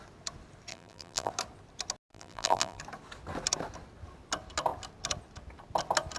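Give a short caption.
Ratchet strap buckle being cranked by hand: the pawl clicks over the spool teeth in quick runs of clicks with short pauses between strokes, as the strap is tightened to pull a wire fence taut.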